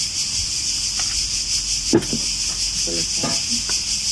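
Steady high chirring of insects, finely pulsing, with one sharp click about two seconds in.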